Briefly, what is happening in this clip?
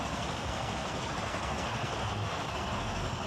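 Water pouring in wide sheets over the stone lips of a wall fountain into its basin.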